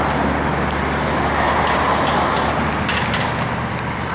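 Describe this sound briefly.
Street traffic: a steady low drone like an idling vehicle.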